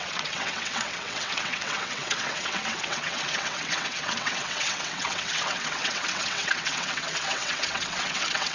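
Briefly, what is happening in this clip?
Running, splashing water, a steady trickling wash, with faint voices of people in the background.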